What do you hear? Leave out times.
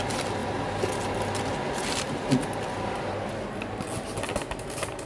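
Light rustling, clicks and small knocks of cookware and food being handled in a kitchen, over a steady hum.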